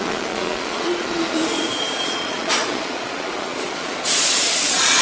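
Pullman-Standard R46 subway train rolling slowly to a stop in the station, its wheels giving faint squeals, with a click about two and a half seconds in. About four seconds in, a loud hiss of air vents from the brakes as the train stops.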